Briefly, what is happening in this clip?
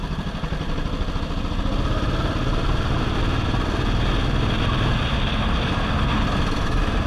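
Motorcycle engine running during a slow ride through town.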